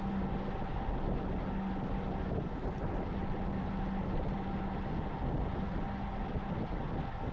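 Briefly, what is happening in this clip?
Steady rush of wind and road noise from a road bike being ridden at speed, with a steady low hum running through it.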